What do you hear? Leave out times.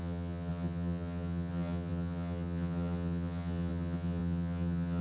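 Engine and propeller of a Cessna light aircraft at takeoff power, heard from inside the cabin during the takeoff roll.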